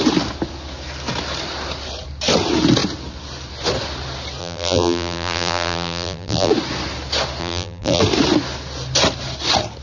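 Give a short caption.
A shovel turning and scraping through wet concrete in a wheelbarrow.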